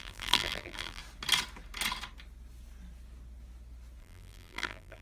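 Plastic toy parts on a wall-mounted activity board clacking and rattling as they are handled, with four or five sharp clacks in the first couple of seconds and one more near the end.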